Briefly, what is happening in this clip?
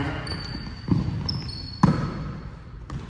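A basketball bouncing on a hardwood gym floor.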